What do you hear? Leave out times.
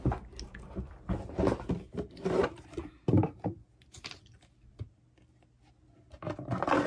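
Pokémon card booster packs and cards being handled: irregular scraping, tapping and rustling of card and wrapper.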